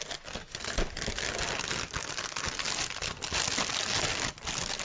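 A cereal box's plastic inner bag being pulled open by hand, crinkling and crackling throughout, with a sharp snap about a second in.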